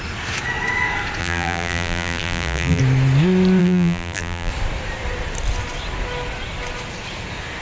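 A cow lowing once about two and a half seconds in, a short call that steps up in pitch, over quiet outdoor background with a few faint clicks.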